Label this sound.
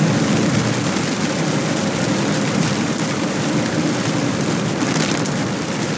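rain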